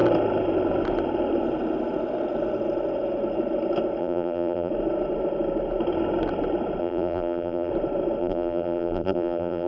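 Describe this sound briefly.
Suzuki Gixxer 150's single-cylinder engine running under way, picked up by a camera mounted on the bike.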